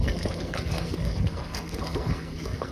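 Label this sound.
wind noise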